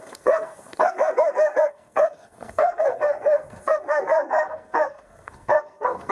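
A small dog barking fiercely in quick, high-pitched runs of several barks each, with short pauses between runs: a territorial dog warning off a stranger passing its yard.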